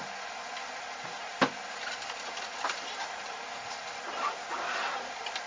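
A few sharp clicks and knocks of hard plastic, the loudest about a second in, and a short scraping rustle near the end, as the plastic cover of a Eumig R2000 film projector is worked loose and lifted off its base. A steady faint hiss lies underneath.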